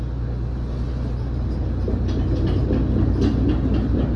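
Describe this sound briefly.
Manual pallet jack rolling a loaded pallet of boxes across a box truck's floor: a rumbling clatter of its wheels over a steady low drone.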